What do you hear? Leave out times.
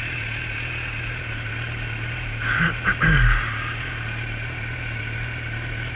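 Motorcycle engine idling steadily.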